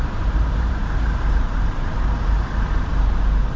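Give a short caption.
Steady low rumble of vehicle engines idling and moving off a ferry's car deck, heard from inside a car.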